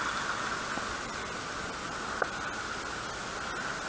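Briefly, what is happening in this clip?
Steady hiss, with two sharp clicks.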